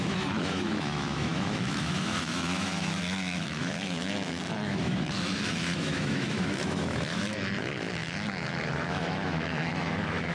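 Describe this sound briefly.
Motocross bike engines revving hard and changing pitch as they accelerate, shift and back off, with more than one bike running at once.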